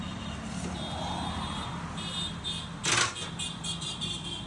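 Street traffic: vehicle engines running with a steady low hum, and a short sharp hiss about three seconds in.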